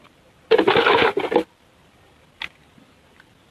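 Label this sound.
rooster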